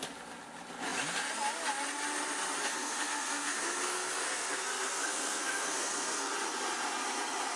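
Vitamix blender crushing ice cubes with peeled oranges and sugar into sorbet. The motor starts at a lower level, then gets much louder about half a second in and runs steadily.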